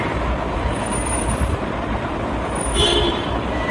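Steady low background rumble, with faint high squeaks about a second in and again near the three-second mark.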